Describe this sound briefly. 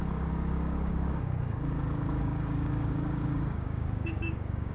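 Royal Enfield Hunter 350's single-cylinder engine running under way, with wind rushing past, its note stepping down and back up several times as the rider changes gear.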